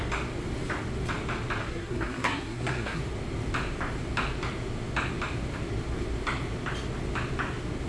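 Chalk writing on a blackboard: a quick, irregular run of taps and short scratches as each stroke is made, over a steady low room hum.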